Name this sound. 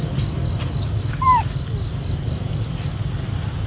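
monkey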